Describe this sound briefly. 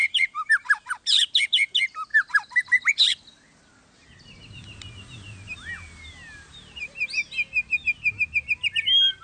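White-rumped shama singing.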